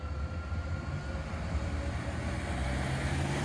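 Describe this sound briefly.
Low-floor electric tram approaching, passing close and rolling away, with a thin motor whine over the rumble of its wheels.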